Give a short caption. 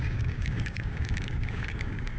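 Strong wind buffeting an action camera's microphone in a low rumble, with choppy sea water rushing and splashing under a wing-foil board.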